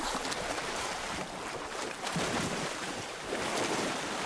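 Heavy splashing and churning of muddy water as elephants plunge and thrash through a shallow pool, with louder surges about two and a half seconds in and again near the end.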